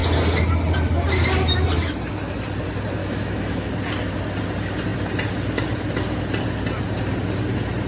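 A machine running with a steady low hum that drops suddenly to a quieter level about a third of the way in, with scattered faint clicks and knocks.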